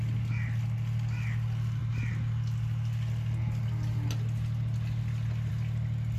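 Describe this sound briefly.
Steady low mechanical hum.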